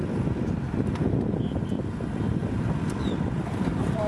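Wind buffeting the microphone: a steady, dense low rumble, with a few faint short high chirps about halfway through.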